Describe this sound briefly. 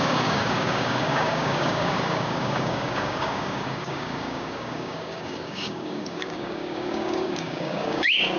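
Steady vehicle noise.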